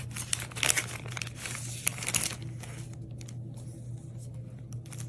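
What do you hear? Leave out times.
Thin plastic wrapping crinkling and rustling in the hands as it is peeled off a pair of glasses, with many sharp crackles.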